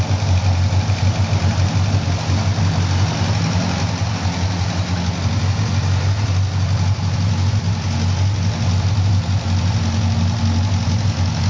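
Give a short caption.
Citroën B11's 1952 four-cylinder overhead-valve engine idling steadily, running again after standing some forty years.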